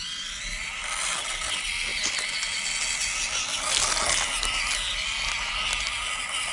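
Axial SCX24 Power Wagon micro RC crawler driving slowly: its small 050 electric motor and worm-gear drivetrain whir, and the tyres scrape over moss and rock. A steady high hiss sits underneath, swelling slightly in the middle.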